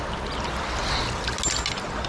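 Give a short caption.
River water running steadily.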